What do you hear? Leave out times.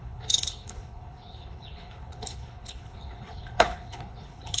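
Hand ratchet clicking as air cleaner bolts are tightened down.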